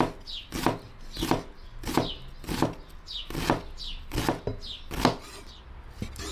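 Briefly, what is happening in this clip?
Large cleaver chopping raw meat on a wooden cutting board: a steady run of knocks on the board.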